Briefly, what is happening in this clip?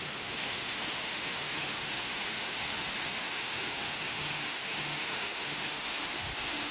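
Tall waterfall splashing down a rock cliff face: a steady rushing hiss of falling water.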